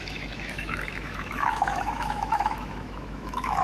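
Water poured from a plastic jug into a plastic measuring cup: a steady splashing trickle that grows louder about one and a half seconds in and again near the end.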